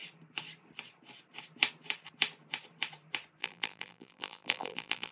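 Kitchen knife dicing chicken breast on a wooden cutting board: quick, even chops, about three a second, each a sharp knock of the blade against the board, briefly quicker near the end.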